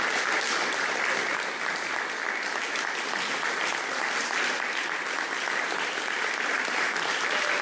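Audience applauding, a dense, steady clatter of many hands clapping.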